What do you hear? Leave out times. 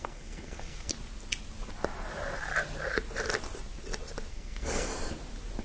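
Mouth sounds of a person eating soft layered push-pop cake: bites and chewing, with scattered sharp clicks.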